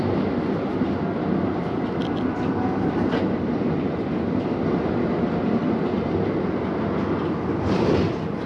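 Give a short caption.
Tram running along its track, heard from on board: a steady rumble of wheels on rail with a faint motor whine rising in pitch now and then.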